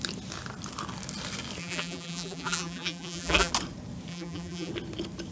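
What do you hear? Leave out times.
Close-up eating sounds of a milk cream doughnut being bitten into and chewed.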